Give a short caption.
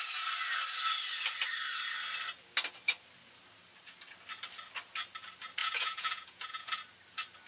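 Abrasive chop saw cutting 2x2 square steel tubing.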